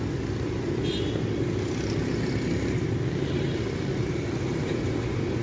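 Pressurized kerosene burner, fed from a converted gas bottle, burning with a steady low rush under a wide wok of frying oil.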